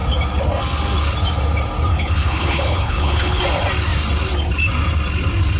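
Small electric gear motors of Huina RC excavators whirring and grinding as their booms and buckets move, over a steady low hum.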